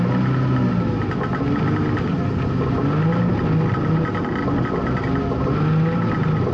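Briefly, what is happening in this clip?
Street stock race car's engine heard from inside the cockpit, rising and falling in pitch again and again as the throttle is opened down the straights and lifted into the turns. A steady high whine runs over it.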